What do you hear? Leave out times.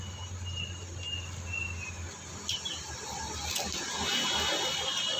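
A bird chirps a short run of high notes.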